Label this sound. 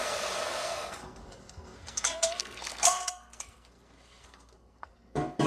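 pouring water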